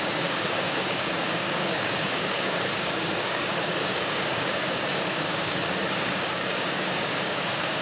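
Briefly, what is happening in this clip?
Stream water rushing over rocks.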